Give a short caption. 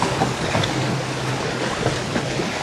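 Wind buffeting the microphone over choppy open water, with sea splash and rushing water throughout.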